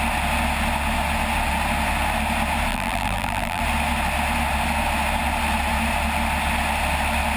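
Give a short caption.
Light aircraft's piston engine and propeller running with a steady drone in flight.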